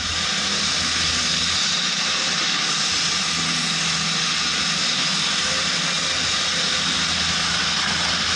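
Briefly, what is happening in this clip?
Pressure washer running.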